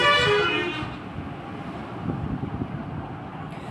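Background street traffic: a vehicle horn sounds in the first second, then a low, steady rumble of traffic.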